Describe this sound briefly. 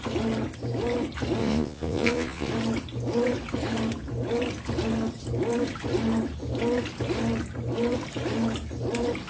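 Consul CWE13AB 13 kg top-load washing machine agitating at agitation level 4: water and clothes slosh in a quick, steady back-and-forth rhythm, with the motor's hum pulsing at each stroke of the agitator.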